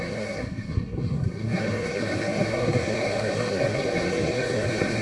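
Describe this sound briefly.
Steam locomotive's chime whistle.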